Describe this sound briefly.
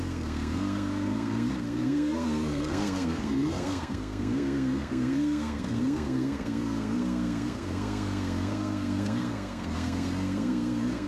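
Beta 300 two-stroke enduro motorcycle engine revving up and down in quick, uneven blips of the throttle.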